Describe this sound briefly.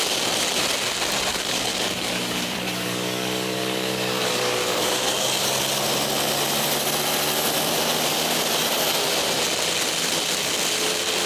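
Racing motorcycle engine at high revs, heard from the bike itself under heavy wind rush. The engine note holds fairly steady for long stretches.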